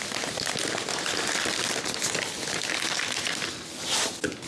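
Florist's paper wrapping around a bouquet crinkling and rustling as it is unfolded and pulled open, a busy run of crackles that thins out about three seconds in.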